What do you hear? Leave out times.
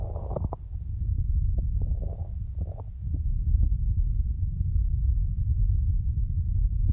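Hands cupped and pressed over the silicone ears of a binaural microphone, giving a steady, muffled low rumble with faint scattered ticks.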